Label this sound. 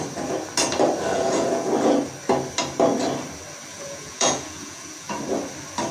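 spoon and pan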